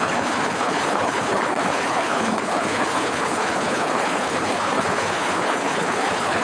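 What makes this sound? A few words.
hiss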